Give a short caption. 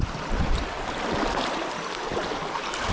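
Sea water lapping and splashing against shoreline rocks, a steady wash, with a few low thumps and small clicks over it.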